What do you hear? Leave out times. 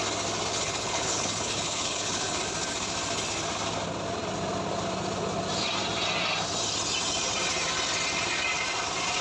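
A homemade engine-driven circular saw bench (srekel) cutting a mahogany slab into boards.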